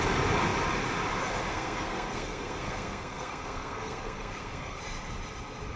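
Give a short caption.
F/A-18 jet engines running at full power on a carrier steam catapult, a loud steady jet noise.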